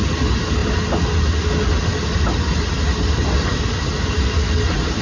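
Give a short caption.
Steady low rumble of a slow-moving train heard from on board, with a few faint knocks of the wheels running over the track.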